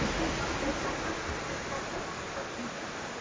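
Steady rush of turbulent river water through rapids, fading gradually.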